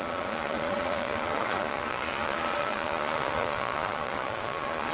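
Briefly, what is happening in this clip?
Airbus A350-941's Rolls-Royce Trent XWB turbofans at climb power as the jet climbs away after take-off: a steady roar with a steady droning tone running through it.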